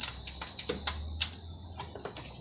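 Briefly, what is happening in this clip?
Steady high-pitched chorus of insects, with scattered light clicks and knocks from hands working in the engine bay.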